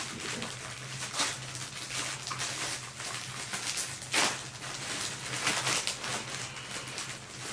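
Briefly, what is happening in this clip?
Packaging being torn open and handled by hand: irregular rustling and crinkling with a few sharper tears, over a faint steady low hum.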